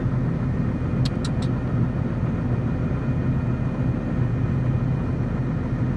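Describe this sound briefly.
Engine idling steadily, a low even hum that does not change.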